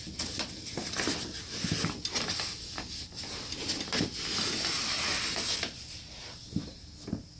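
Brown paper bag rustling and crinkling in short bursts, with scattered light scratches and taps; a longer stretch of continuous rustling comes about four to six seconds in.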